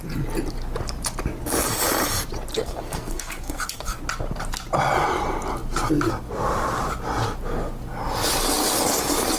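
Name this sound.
noodle slurping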